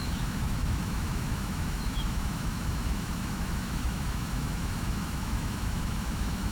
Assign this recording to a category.
Soundscapes > Nature